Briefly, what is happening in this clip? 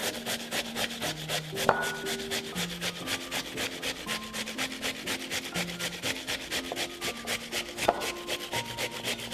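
Cucumber being grated on a stainless-steel hand grater, a steady run of quick, even rasping strokes.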